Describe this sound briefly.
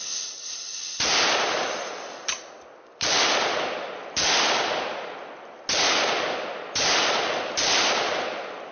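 A pressurised fire extinguisher bursting when hit.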